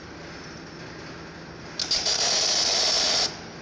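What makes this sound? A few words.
arc welder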